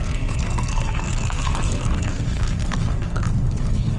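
A large pot of chicken macaroni soup at a rolling boil, bubbling and popping, as a thin stream of evaporated milk pours into it from the can. A low steady rumble runs underneath.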